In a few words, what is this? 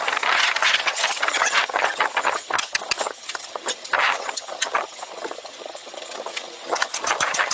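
ratchet wrench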